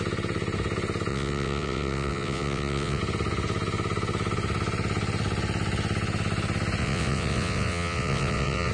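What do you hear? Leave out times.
A small engine running steadily at an even speed, a continuous drone.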